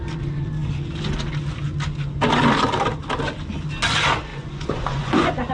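A shovel scraping and scooping wet concrete mix off a concrete floor into a bucket: a few short rasping strokes, the loudest about two and a half and four seconds in. A steady low hum runs underneath.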